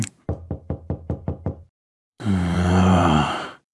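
A rapid run of about nine knocks on a door, a servant knocking. About half a second after the knocking stops, a man's voice makes one long, low wordless sound.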